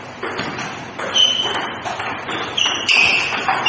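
Table tennis rally: the celluloid-type ball clicking sharply off the rubber paddles and the table top about every half second, each hit with a short high ping, the loudest hit about three seconds in.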